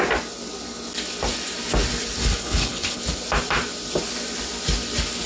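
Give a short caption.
Wooden spoon stirring chopped vegetables in a non-stick skillet: irregular soft knocks and scrapes against the pan.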